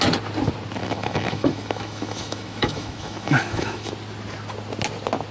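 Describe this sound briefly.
Scattered light clicks and knocks of a Ford Bronco's soft-top frame and latch hardware being handled and shifted.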